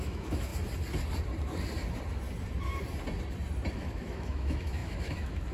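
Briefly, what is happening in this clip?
Covered hopper cars of a freight train rolling past close by: a steady rumble of steel wheels on the rails with occasional clicks.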